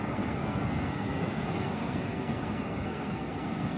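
Steady outdoor wind noise, with wind rumbling unevenly on the microphone; no distinct splash or other event stands out.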